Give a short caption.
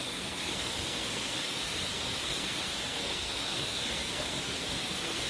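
Waterfall: a steady, even rush of falling water that does not change in level.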